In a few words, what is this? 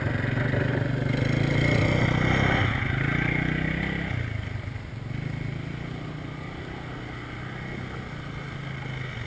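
ATV engine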